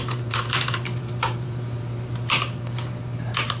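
Computer keyboard keys being pressed: a handful of separate keystrokes spread out, with one louder key press about two and a half seconds in, over a steady low hum.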